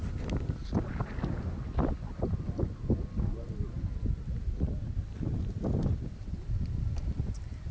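Wind buffeting the camera microphone with a heavy, steady rumble, over irregular crunching footsteps on gravel.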